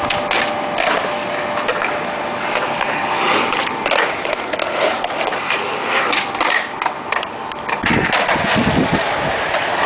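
Skateboard wheels rolling on concrete, with sharp clacks of the board and trucks hitting the ground. The rolling grows louder and heavier about seven and a half seconds in.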